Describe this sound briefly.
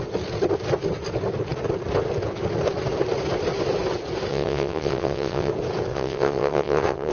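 Wind buffeting the camera microphone: a steady rushing rumble with frequent small crackles.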